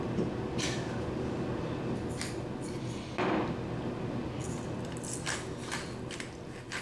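Kitchen utensils and dishes clinking and knocking on a countertop, with one louder knock about three and a half seconds in and a quick run of small clicks and handling noises after it. A steady hum runs underneath and fades near the end.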